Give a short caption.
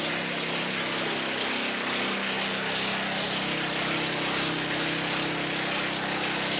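Garden tractor engines running hard under load as two tractors chained together pull against each other.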